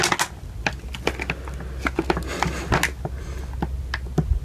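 Handling noise: a short rustle right at the start, then a run of faint, irregular light clicks and taps.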